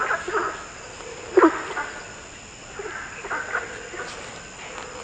三角崙, 魚池鄉五城村 - Frogs sound
Ecological pool, In the pool, Frogs chirping, Bird sounds, Firefly habitat area
Zoom H2n MS+XY
Puli Township, 華龍巷164號, 19 April 2016, 19:01